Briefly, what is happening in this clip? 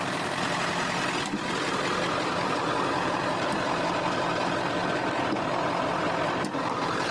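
A 1997 Ford F450's 7.3-liter Power Stroke turbo-diesel V8 idling steadily.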